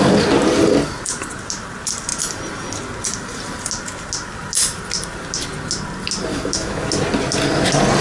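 Irregular small sharp clicks and taps of fingers handling the tiny plastic and metal parts of a Train Tech model-railway sound unit, one click louder near the middle. A faint steady mechanical running noise fades out about a second in.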